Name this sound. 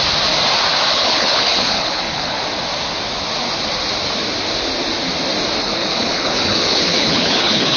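sea surf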